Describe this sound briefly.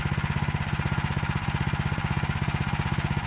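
Walk-behind tractor engine running steadily while pulling a reversible plough through the soil.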